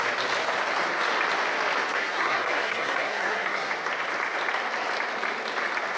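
Audience applauding, many hands clapping in a dense, steady patter that sets in at the start and holds.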